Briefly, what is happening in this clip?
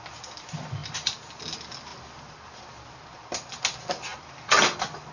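Plastic keyboard latches of a Dell Vostro 3550 laptop clicking and snapping as they are pried with a plastic pry tool and a screwdriver, with keys clattering. The clicks are irregular.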